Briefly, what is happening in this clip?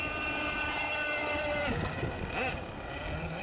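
Gas-powered RC boat's small engine running at speed with a steady high whine.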